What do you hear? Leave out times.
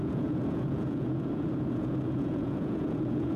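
Steady cabin noise inside a Boeing 737-700 climbing after takeoff: the CFM56-7B jet engines and rushing airflow make an even, unchanging drone, heard from a window seat.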